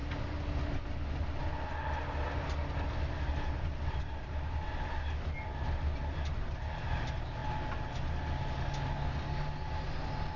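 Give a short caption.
Vossloh G 1206 diesel-hydraulic locomotive running along the line, heard from its cab: a steady engine drone with wheel noise on the rails.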